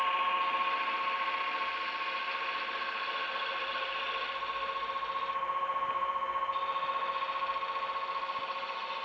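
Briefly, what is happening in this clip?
Wood lathe running with a steady whine while a gouge cuts into a spinning stack of wooden discs, making a rushing hiss.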